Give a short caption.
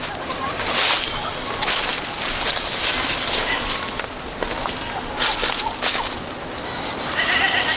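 Footsteps crunching through dry leaf litter and brush.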